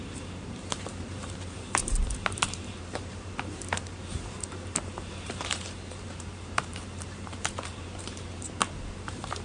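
Scattered light clicks and taps at irregular times, with a soft low thump about two seconds in: a string cat toy being flicked and dragged across wooden floorboards.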